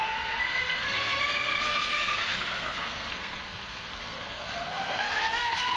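High-pitched electric whine of a Drifter MK2 RC speed boat's Leopard 4074 2150kv brushless motor running at speed. The pitch climbs, falls sharply about two seconds in, then climbs again from about four and a half seconds in as the boat runs back.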